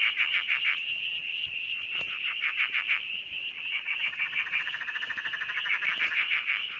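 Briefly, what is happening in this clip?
Tree frogs calling: several long trains of rapid pulsed calls.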